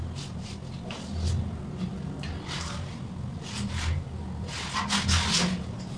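Short rustling and rubbing noises from hands moving through hair and from body movement close to the phone, the loudest cluster about five seconds in, over a low steady hum.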